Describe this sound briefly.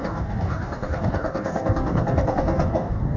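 Strong wind buffeting the microphone.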